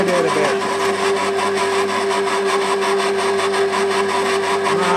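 Electric hoist motor running steadily as it winds a basket of firewood up, with a fast, even pulsing in its hum, then cutting off suddenly at the end.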